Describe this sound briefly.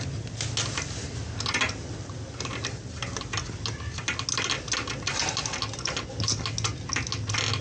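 Metal clinking and scraping of a tubular spark plug spanner being fitted into the plug well of a Bajaj NS 200 engine and turned to loosen the spark plug, with many small clicks in quick runs.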